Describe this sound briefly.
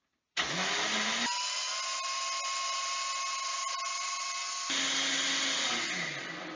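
Personal blender crushing ice and strawberries in apple juice. A few clicks as the cup is seated on the base.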